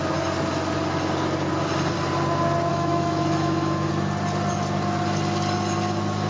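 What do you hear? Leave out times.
Interior drone of a 2006 Orion VII diesel bus with a Cummins ISL engine and Allison automatic transmission, cruising on the highway with road noise. The engine note climbs slowly as the bus gathers speed.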